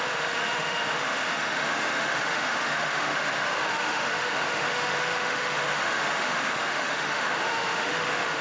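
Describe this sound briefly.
2012 Dodge 5500 utility truck's engine idling steadily, an even hum that holds the same speed throughout.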